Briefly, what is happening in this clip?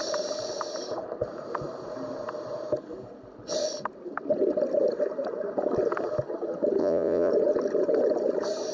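A scuba diver breathing through a regulator underwater.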